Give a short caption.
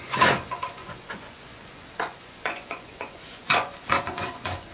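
Scattered light metallic clicks and clinks of small brass fittings being handled and tightened on a model steam boiler, coming in short clusters.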